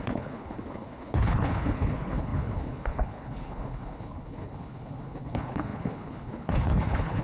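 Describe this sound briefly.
Aerial firework shells bursting.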